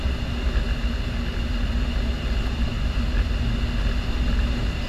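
Steady rush of air over the closed canopy and fuselage of a glider in flight: an even, low rumbling hiss with no engine sound.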